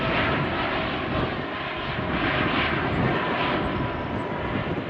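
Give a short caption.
Boeing 787 Dreamliner's twin turbofan engines at climb power just after takeoff: a broad, steady jet noise with a faint high whine.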